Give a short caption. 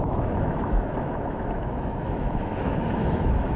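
Ocean surf washing and churning around a wader in the shallows, with wind buffeting the microphone.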